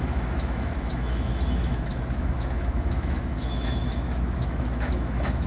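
Steady low room hum with faint scattered clicks.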